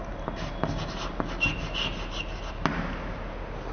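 Chalk writing on a blackboard: scratching strokes broken by sharp taps of the chalk against the board, with a brief high squeak about halfway through.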